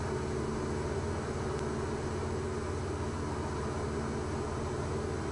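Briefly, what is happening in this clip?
Steady drone of a Diamond DA40's 180 hp Lycoming IO-360 four-cylinder engine and propeller in flight, heard inside the cabin.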